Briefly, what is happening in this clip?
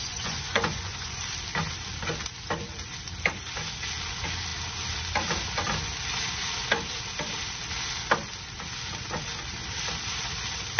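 Breaded catfish fillets deep-frying in a large pan of oil with a steady sizzle, while cabbage is sautéed in a skillet with a wooden spatula that scrapes and taps against the pan.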